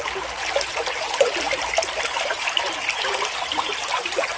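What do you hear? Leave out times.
Small shallow stream trickling over stones, a steady babble of water.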